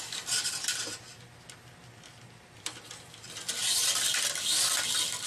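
Tennis racket string being drawn through the frame's grommets and across the other strings: a hissing rub as the long length slides through, loudest from about three and a half seconds in, with light clicks and taps.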